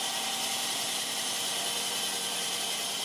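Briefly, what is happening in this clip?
Hydraulic system of a Mack CXN613 hook-lift truck running steadily, pump whine over the engine, while the hook-lift arm lowers to its stowed position. The tone stays even throughout.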